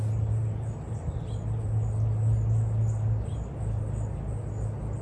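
Outdoor garden ambience: a steady low hum with faint high-pitched chirps repeating over it.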